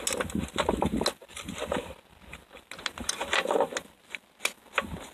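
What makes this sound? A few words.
carburetor parts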